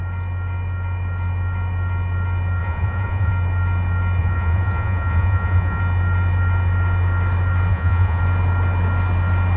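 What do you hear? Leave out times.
MBTA commuter rail train standing at the platform.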